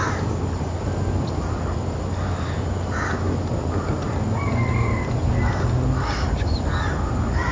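Birds calling: short calls repeat about once a second, with a few thin whistled notes around the middle, over a steady low hum.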